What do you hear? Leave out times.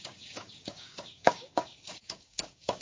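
Wooden pestle pounding chilies and garlic in a wooden mortar.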